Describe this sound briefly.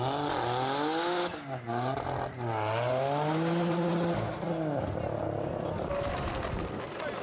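Toyota GR Yaris rally car's turbocharged three-cylinder engine revving hard through the gears over several passes.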